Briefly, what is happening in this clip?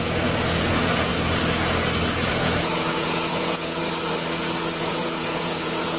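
Steady hum and hiss of kitchen background noise.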